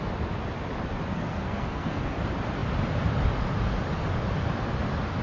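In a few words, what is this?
lake waves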